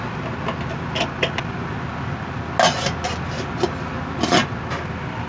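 An electric rice cooker's metal pot and stainless lid being handled and shut: a few light clicks, then a sharp metal knock about two and a half seconds in and a second knock about a second and a half later.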